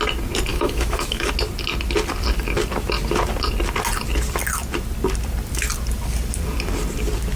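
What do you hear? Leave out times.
Close-miked biting and chewing of an Oreo ice cream sandwich, a dense run of small wet mouth clicks and smacks.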